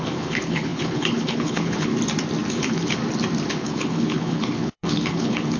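Baby opossum chewing a cricket: faint, irregular crisp clicks and crunches, several a second.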